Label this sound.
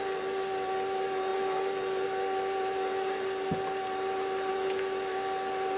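stand mixer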